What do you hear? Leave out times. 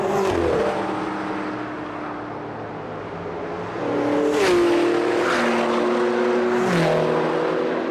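Several track cars accelerating hard down the straight at full throttle, their engines pulling up through the gears; the engine note drops sharply at each of many upshifts, with sharp cracks at several of the shifts.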